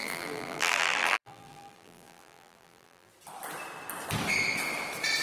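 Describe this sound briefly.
Table tennis play in a hall: ball hits with loud, noisy stretches and high squeaks.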